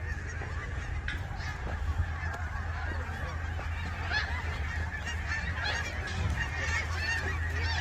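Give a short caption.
A flock of birds calling, many short calls overlapping and repeating without a break, over a steady low rumble.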